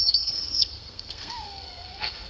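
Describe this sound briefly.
Infant long-tailed macaque crying for its mother.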